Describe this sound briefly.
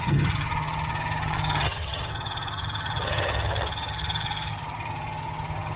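Wilesco D20 toy steam engine running steadily, a continuous mechanical sound with a constant hum.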